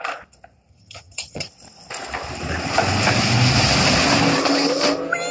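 Air dancer blower being switched on. A few clicks and knocks come first. About one and a half seconds in, the fan motor spins up with a loud rush of air, then settles into a steady hum as the tube man inflates.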